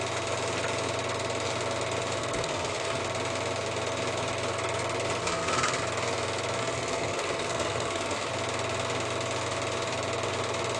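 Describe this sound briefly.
Film projector running steadily, a constant mechanical hum that does not change.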